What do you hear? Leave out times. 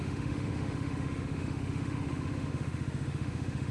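Motorcycle engine running steadily while riding, its pitch dipping and rising a little as the rider works the throttle.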